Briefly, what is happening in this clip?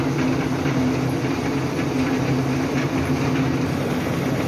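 Factory machinery running steadily.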